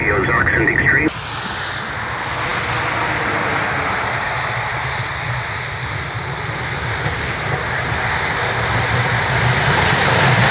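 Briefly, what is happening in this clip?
Snowplow truck approaching along the slushy interstate, the rush of its blade and the snow and slush it throws growing steadily louder.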